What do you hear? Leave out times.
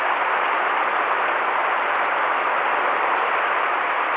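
Steady rush of a shallow, rocky mountain stream flowing over stones.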